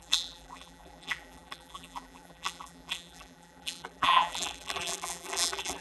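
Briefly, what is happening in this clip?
Close-miked eating of a large cooked prawn: wet chewing, with the shell cracking and crackling as it is pulled apart by hand. Many small clicks throughout.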